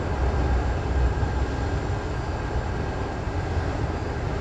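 Steady low hum and hiss of a metro train standing at a station with its doors open, heard from inside the empty car.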